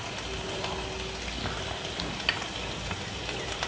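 Butter and oil sizzling steadily in a hot pan, with scattered small crackles and one sharper pop about two and a half seconds in, as spoonfuls of flour go into the fat to start a roux.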